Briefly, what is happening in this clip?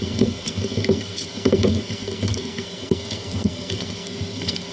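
Small LEGO-compatible plastic bricks being handled and pressed together: many irregular clicks and snaps as pieces are fitted, over a steady low hum.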